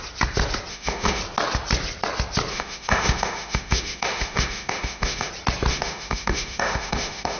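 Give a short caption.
Body-percussion samba rhythm from three people: hand claps, palms brushing together and chest pats in a quick, steady pattern of sharp strikes.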